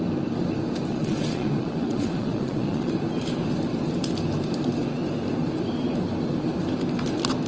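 A steady low mechanical hum, with a few light clicks and scratches from a kitten's claws on a corrugated cardboard scratcher as it wrestles a stuffed toy.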